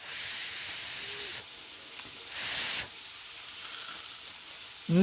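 Two short bursts of hissing, the first just over a second long and the second shorter, then near the end a brief loud voiced sound from a person that rises and falls in pitch.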